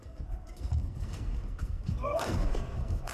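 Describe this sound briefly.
Badminton doubles rally.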